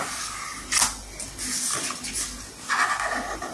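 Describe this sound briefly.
Thin origami paper rustling, crinkling and sliding over a book page as it is handled, with many small crackles.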